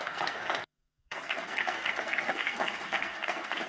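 Audience applauding, a dense run of hand claps, broken by a brief total dropout of sound about a second in.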